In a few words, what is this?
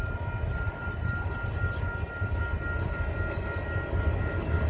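diesel locomotive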